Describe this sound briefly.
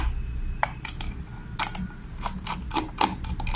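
A small plastic receiver enclosure being handled: many irregular sharp clicks and taps of plastic being turned over and knocked.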